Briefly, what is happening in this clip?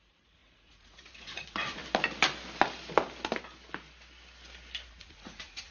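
Clatter of dishes and cutlery in a busy restaurant dining room.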